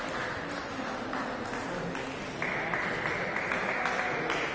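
Light, scattered applause and hand claps after a table tennis rally ends.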